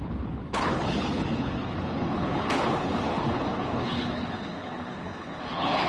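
Repeated explosion blasts, each a sudden bang trailing into a long echoing rumble: one about a second in, another near three seconds, and a swelling blast near six seconds.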